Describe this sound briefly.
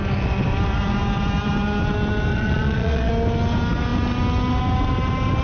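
IAME X30 125cc two-stroke kart engine at racing speed, heard from on board.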